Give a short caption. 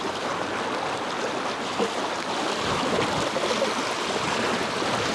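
Steady wash of surf and wind on the beach, an even hiss with no distinct events.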